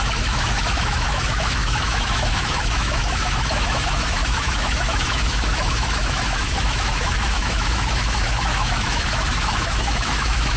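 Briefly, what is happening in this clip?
Fountain water splashing steadily as a dome-shaped jet falls back onto the grate-covered basin, an even rushing with a low rumble underneath.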